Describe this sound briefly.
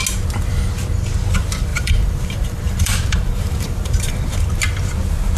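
Metal parts of a Crown Victoria pedal box assembly clinking and clicking irregularly as a bolt is fitted back in by hand. A steady low hum runs underneath.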